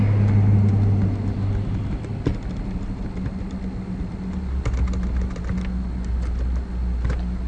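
Scattered clicks from typing on a computer keyboard over a steady low hum. The hum drops lower about halfway through.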